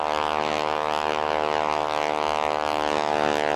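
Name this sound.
propeller airplane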